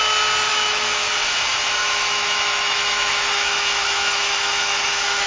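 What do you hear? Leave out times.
Small Dremel-clone rotary tool running at its slowest setting, its buffing wheel polishing the steel trigger sears of an Air Arms CD trigger to a mirror finish. A steady whine that drifts slightly in pitch now and then.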